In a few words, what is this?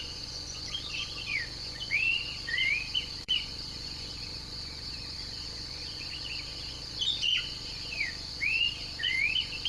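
birds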